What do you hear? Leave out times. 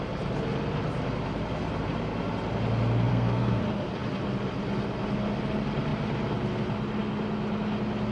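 Scania DC9 five-cylinder diesel engine of a city bus, heard from inside the cabin while driving. Its pitch rises and falls several times as the bus speeds up and slows with its ZF automatic gearbox.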